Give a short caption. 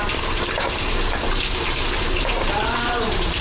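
Pork pieces frying in hot oil in a pan: a steady sizzle and crackle with scattered small pops.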